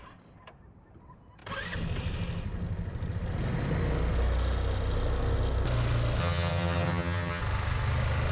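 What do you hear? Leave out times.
GY6 150cc four-stroke single-cylinder scooter engine running while the scooter is ridden.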